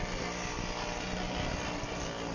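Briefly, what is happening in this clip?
Steady, loud machinery din of a steel fabrication shop.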